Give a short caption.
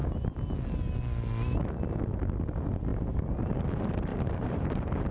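Drone motors and propellers whirring close to the onboard camera's microphone, with wind buffeting the microphone.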